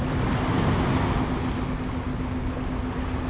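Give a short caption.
Recorded ocean surf: a steady rush of waves.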